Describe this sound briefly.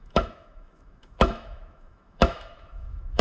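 Hammer blows on the top of a wooden post, forcing a too-tight fit: a few light taps.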